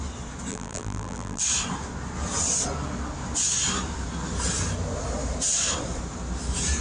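A man breathing hard, with short, sharp breaths out about once a second during push-ups. Under them runs a steady low rumble of wind on the microphone.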